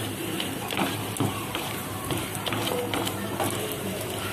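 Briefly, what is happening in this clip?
Wooden spatula stirring thick mango purée in a pan: faint soft scrapes and a few light taps against the pan, over a low steady hum.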